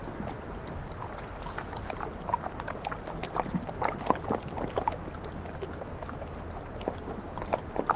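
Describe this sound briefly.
Small waves of a calm sea lapping at the shoreline.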